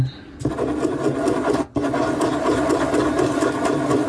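Gel pen scribbled rapidly back and forth on paper, a steady rasping run with a short break about two seconds in, to get the ink flowing from a new, never-used Pilot G2.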